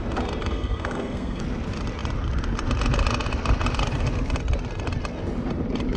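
Mountain bike rolling fast over a dry dirt singletrack: tyre noise on the dirt with frequent clicks and rattles from the bike over bumps, and wind rumbling on the microphone.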